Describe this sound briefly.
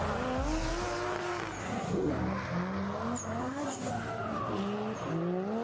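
Drift cars' engines revving up and down again and again through a drift run.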